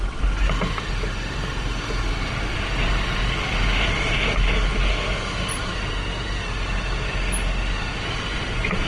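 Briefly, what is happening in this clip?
Dirt bike engine running as the bike rides a narrow, rough dirt trail.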